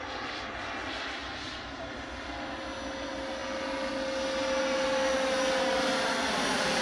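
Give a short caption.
Radio-controlled scale helicopter in flight.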